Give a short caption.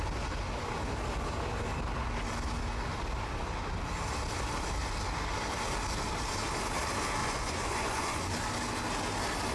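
Freight train with empty covered hopper cars running at speed, heard from a vehicle pacing alongside it: a loud steady rumble of wheels on rail and locomotive engines.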